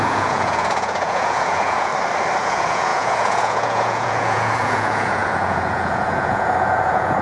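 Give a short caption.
Class 43 HST power car and Mark 3 coaches passing at speed: a loud rushing of wheels and air under a low engine drone.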